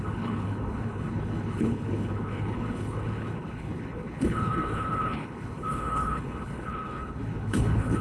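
A long-handled digging tool strikes the soil three times, about every three seconds, each a sharp, brief thud. A steady high-pitched beep sounds on and off from about halfway through.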